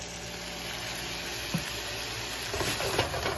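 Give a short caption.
Sliced onions, bell peppers and tomatoes sizzling in a hot wok, stirred with a wooden spatula.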